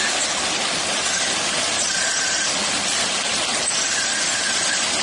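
Stream water rushing over rocks, with the high whine of an ECX Barrage Gen 2 RC crawler's electric motor and gears coming in several short spurts as it is throttled up the rocks.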